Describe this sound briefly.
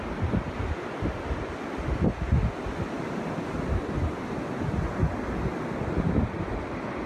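Ocean surf breaking and washing up a sandy beach, a steady rush, with wind buffeting the microphone in irregular low thumps.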